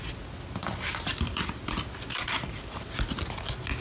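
Tarot and oracle cards being handled by hand: a scatter of short papery slides and taps as cards are moved and laid down on a wooden surface, the loudest about halfway through and again near the end.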